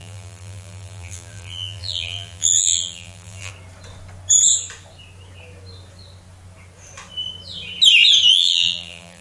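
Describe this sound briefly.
Caged oriental magpie-robin (kacer) giving short, scattered high whistled calls and a burst of sharper notes.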